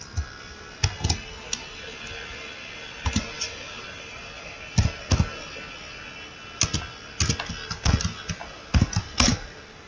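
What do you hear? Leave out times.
Computer keyboard keys pressed one at a time, slow and uneven keystrokes with pauses between them, as code is typed.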